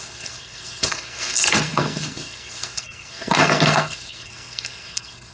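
Handling noise on a wooden workbench: a plastic spring clamp and wire being picked up, knocked and scraped on the board. There are two short bursts of clatter, about one and a half seconds in and about three and a half seconds in, the second louder.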